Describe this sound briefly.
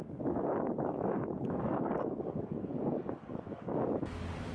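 A steady low rumbling noise.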